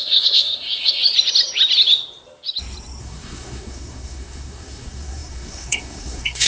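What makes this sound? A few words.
birds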